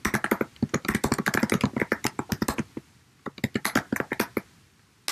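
Typing on a computer keyboard: a fast run of keystrokes for about three seconds, a short pause, a shorter burst of keys, and one last tap near the end.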